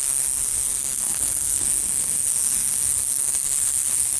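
An unseen animal in the desert brush keeps up a steady, high-pitched buzzing hiss. It is a creature the walker hoped was not a rattlesnake, and it falls silent as he comes near.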